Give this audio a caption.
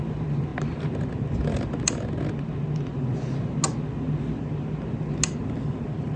Sound effects > Objects / House appliances
simple lightswitch. my own sound. shot on an iphone